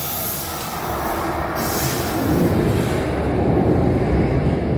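Underground tram pulling into a station platform. The rumble of its wheels on the rails grows steadily louder as it comes in and passes close.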